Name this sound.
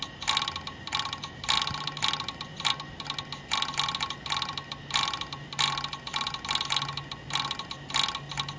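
hard drive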